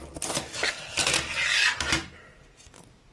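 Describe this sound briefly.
Hands handling a plastic CD jewel case: scattered clicks and taps as it is turned over and opened.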